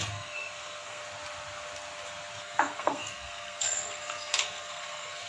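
Low steady hum, with two soft knocks about two and a half seconds in and a couple of small ticks a second later, as cooked chicken pieces are handled in a steel cooking pot.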